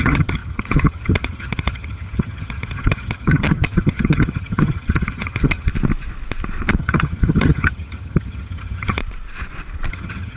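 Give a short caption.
Mountain bike clattering down a rough dirt-and-stone singletrack: a dense, continuous run of knocks and rattles from the bike jolting over rocks and ruts, with tyres crunching on loose ground.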